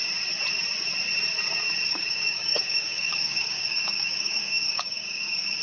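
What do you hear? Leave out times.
Steady high-pitched drone of insects in chorus, an even buzz that does not change.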